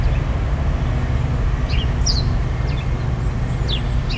Soundscapes > Nature
A recording of a train and car passing by.